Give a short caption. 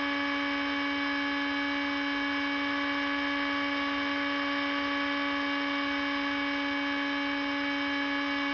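Electric motor and propeller of a Hawk Sky RC plane, picked up by its onboard camera, running as a steady whine.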